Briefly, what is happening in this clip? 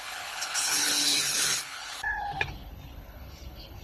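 Small rotary tool spinning with a thin cutting disc.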